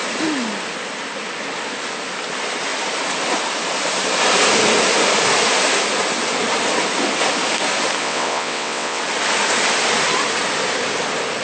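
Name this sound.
waves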